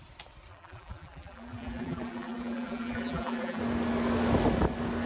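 Outdoor heat pump unit running: a steady hum with fan and airflow noise that sets in about one and a half seconds in and grows louder, with a brief thump shortly before the end.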